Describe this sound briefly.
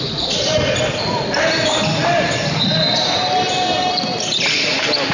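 Basketball game sounds echoing in a gym: a basketball bouncing on the court among the voices of players and spectators.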